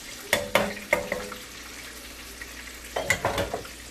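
A sauce being whisked in a cast-iron skillet, with a few sharp utensil knocks and clinks: three about half a second to a second in, and more after three seconds. Underneath is a steady sizzle of fish frying in oil in a pot on the stove.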